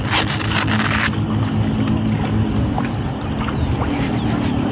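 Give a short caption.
Outdoor ambience on open water.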